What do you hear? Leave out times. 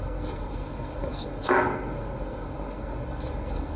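Chef's knife slicing a tomato into rings on a bamboo cutting board.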